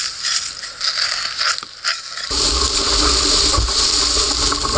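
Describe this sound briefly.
Metal detecting pinpointer sounding over coins in a dig hole.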